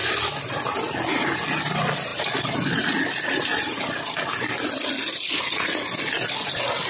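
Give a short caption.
Chicken legs rustling and knocking as they are tossed in flour in a stainless steel bowl.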